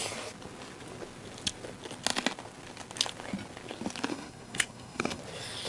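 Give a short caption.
Close-miked eating: crisp, irregular crunches as raw cucumber is bitten and chewed.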